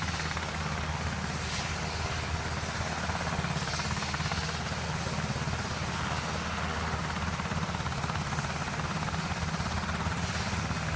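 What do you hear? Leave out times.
US Army UH-60 Black Hawk medevac helicopter running on the ground with its rotors turning: a steady, fast main-rotor beat over continuous engine noise.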